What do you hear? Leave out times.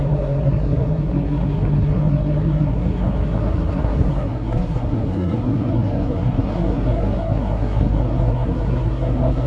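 Volvo B9TL double-decker bus running on the move, heard from inside the saloon. Its six-cylinder diesel engine rumbles beneath steady whining tones.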